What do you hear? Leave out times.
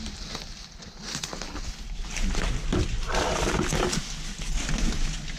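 Footsteps on rubble and through undergrowth, with irregular sharp cracks, scrapes and the rustle of brush against clothing.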